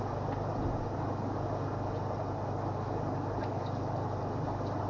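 Steady low electrical hum with an even hiss, the background drone of running shop equipment such as tank pumps and fans, with no distinct events.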